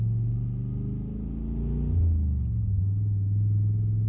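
Carbureted 4.8-litre V8 with headers in a 1999 Chevrolet S10 pickup, heard from inside the cab under way. The engine pitch climbs, then drops suddenly about two seconds in as the four-speed manual is shifted up, and it settles to a steady cruise.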